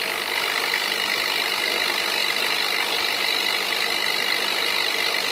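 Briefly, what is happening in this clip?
Aquarium pump running in a steady, even hum with a faint high whine.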